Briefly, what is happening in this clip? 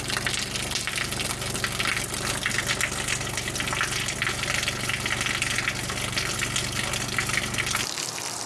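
Thin stream of water pouring from a tube and splashing steadily.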